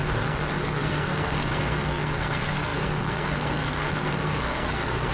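Tomato, onion and garlic sauce sizzling gently in a frying pan, a steady soft hiss, with a faint low hum underneath.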